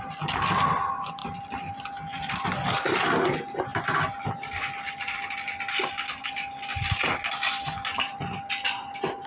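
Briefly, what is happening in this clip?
A steel clock mainspring being handled and worked by hand: irregular metallic clinks, rattles and scrapes.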